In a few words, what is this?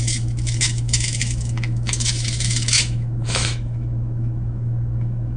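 trading cards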